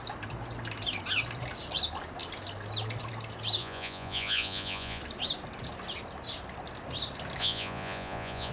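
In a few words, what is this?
sparrow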